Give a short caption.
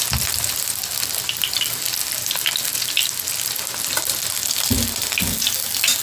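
Breaded aji (horse mackerel) frying in a pan of hot oil.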